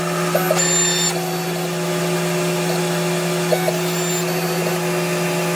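Snapmaker 2.0 3D printer running its auto-leveling routine: a steady machine hum as the stepper motors carry the print head across the bed between probing points. A short high-pitched whine comes about half a second in, and there are a few light clicks.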